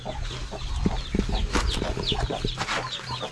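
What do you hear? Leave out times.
Chickens clucking, with a steady stream of short, high peeps from the young birds.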